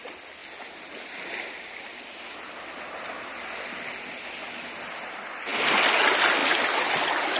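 Small sea waves lapping and washing against rocks, a soft steady wash that suddenly becomes louder about five and a half seconds in.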